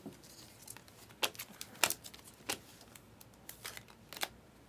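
Thick chromium trading cards flipped and slid off one another in the hands: faint rustling with a handful of light, sharp clicks.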